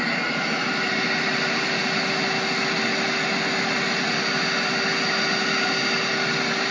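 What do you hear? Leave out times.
Vacuum motors of a Savage 1 ETM carpet extractor (two Lamb 117500-13 motors in parallel) and a Mytee Air Hog booster running steadily, pulling air through 215 feet of 2-inch hose under high lift.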